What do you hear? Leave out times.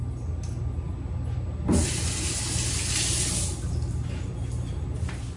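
Kitchen faucet running into a stainless-steel sink, hands working under the stream.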